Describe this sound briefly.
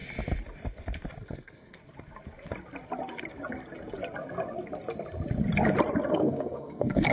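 Scuba diver's exhaled bubbles from the regulator, heard underwater.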